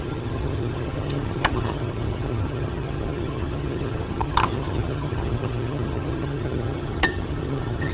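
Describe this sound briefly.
A steady low mechanical hum, like a fan or air conditioner, with a scattering of light clinks as a metal spoon knocks against a glass jar and scoops rye flour into it.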